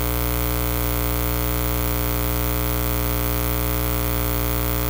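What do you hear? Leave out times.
Steady low electrical hum with hiss, and no other sound.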